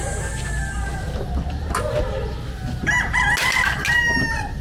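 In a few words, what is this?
rooster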